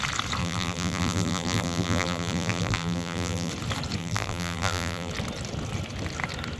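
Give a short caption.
Spotted doves sizzling on a hot flat stone over a wood fire, their juices spitting and crackling with many small pops.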